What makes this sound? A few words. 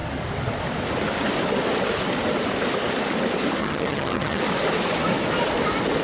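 fountain water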